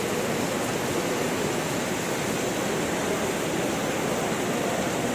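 Swollen, muddy river in flood rushing past as a fast torrent: a steady, unbroken rush of water.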